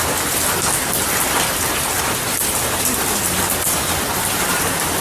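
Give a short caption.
Recording of steady rain falling, a constant hiss dotted with many small drop ticks.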